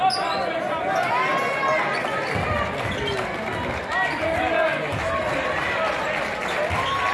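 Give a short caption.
A basketball being dribbled on a hardwood gym floor, a few low knocks, under a steady spread of crowd voices and shouts in a large gymnasium.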